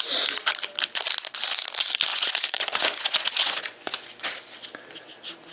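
Wrapper of a hockey trading-card pack crinkling and tearing as it is opened by hand, then the cards rustling as they are pulled out. The crinkling is dense for about four seconds, then thins to a few light ticks.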